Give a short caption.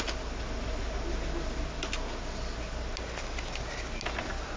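Computer mouse button clicks, about six sharp clicks in all, several coming as quick double-clicks, over a faint steady hum.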